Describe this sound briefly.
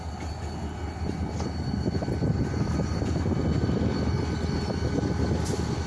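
Freight train rolling slowly past, slowing toward a stop: steady rumble of steel wheels and cars.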